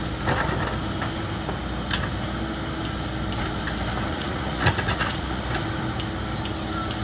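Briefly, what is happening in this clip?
JCB backhoe loader's diesel engine running steadily as the machine digs, with occasional sharp knocks from the digging arm and bucket.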